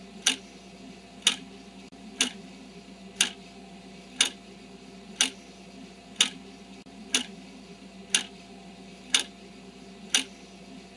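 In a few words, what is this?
clock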